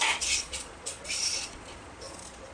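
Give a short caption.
Hand metal snips clipping the corners off a small blank of 18-gauge sheet to make a washer.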